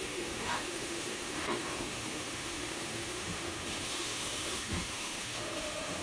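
Tap water running steadily into a stainless steel kettle as grass is rinsed in it by hand, with two light knocks about a half and one and a half seconds in.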